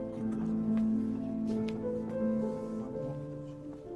Lithuania, Utena, opening of exhibition in local cultural centre
piano playing in the Utena cultural centre at some exhibition opening